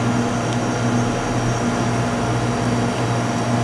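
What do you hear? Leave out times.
Steady low electrical hum of running equipment.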